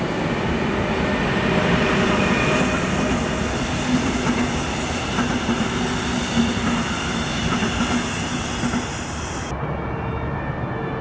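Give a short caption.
Hamburg S-Bahn class 474 electric train approaching and passing close.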